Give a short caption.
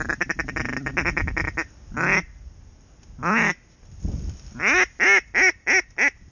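Duck call blown close to the microphone, imitating a mallard hen.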